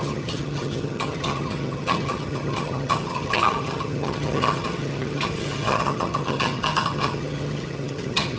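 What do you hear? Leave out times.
Scattered light metallic clicks and scrapes of a screwdriver on an old electrical outlet's terminal screws and of its wires being taken off.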